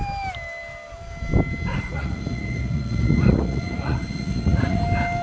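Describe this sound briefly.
Whine of the RC foam plane's electric ducted fan, a Phase 3 F-16 unit driven by a brushless motor, in flight overhead.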